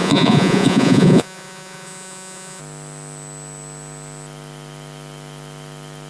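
Brief room noise with a sharp knock, cut off suddenly about a second in. A faint, steady electrical hum with several even tones follows.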